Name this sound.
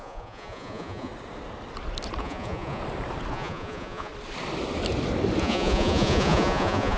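waves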